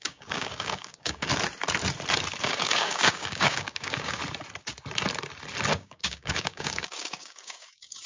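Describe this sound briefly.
Plastic instant-ramen packaging crinkling and rustling loudly as hands unpack noodle packets from a plastic bag.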